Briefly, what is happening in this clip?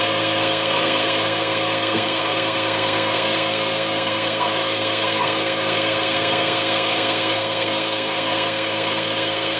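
Pressure washer running steadily: a machine hum with the high hiss of the water spray.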